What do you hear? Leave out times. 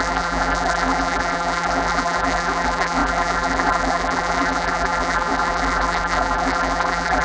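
Tractor engine idling steadily, a continuous low rumble.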